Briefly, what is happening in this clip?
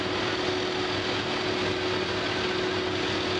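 Construction-site machinery engines running: a steady drone with a constant hum in it.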